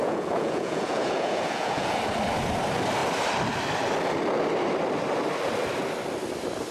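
Single-engine light aircraft rolling out along the runway after landing, its engine a loud, steady rumble mixed with wind buffeting the microphone.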